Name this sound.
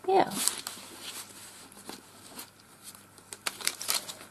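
plastic bag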